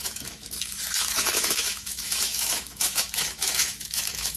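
Crinkling and tearing of packaging as a pack of Cricut iron-on sheets is torn open and handled, a busy crackly rustle that stops shortly before the end.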